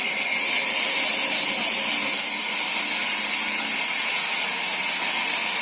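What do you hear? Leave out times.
Sawmill band saw running and ripping a timber plank: a steady, loud hiss.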